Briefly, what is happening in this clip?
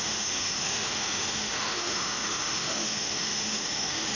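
High-frequency welded pipe mill running: a loud, steady machine noise with a constant low hum and a thin high-pitched whine above it.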